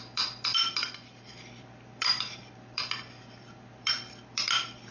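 A metal utensil scraping and clinking against a bowl while scooping out softened butter, in about a dozen irregular sharp clicks and short scrapes.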